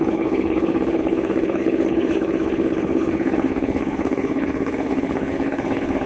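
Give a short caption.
A Tripac APU's Yanmar 2TNV70 two-cylinder diesel engine running steadily at a constant speed, uncovered and open to the air.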